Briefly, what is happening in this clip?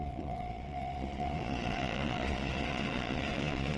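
A Japanese level-crossing warning bell rings in steady repeated dings while a Shin-Keisei electric commuter train runs through the crossing.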